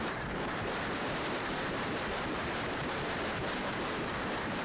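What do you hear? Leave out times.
Nitro glow engine of a radio-control trainer airplane running steadily at flight throttle, loud and close from a camera mounted on its cowl, mixed with wind rushing over the microphone.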